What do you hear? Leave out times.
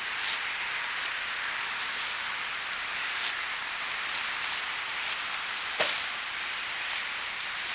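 Crickets and other insects chirping steadily in a grassy field.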